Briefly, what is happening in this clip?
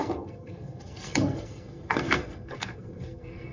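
Dry lasagna sheets being laid into a glass baking dish and pressed down by hand: faint taps and rubbing of the stiff pasta on the glass.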